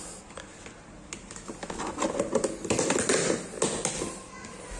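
Plastic food containers handled by hand: a scattered run of light clicks and taps, thickest between about two and four seconds in.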